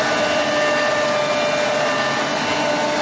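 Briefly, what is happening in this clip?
Automatic-loading CNC router running: a steady machine hum with a constant whine, unchanging in level.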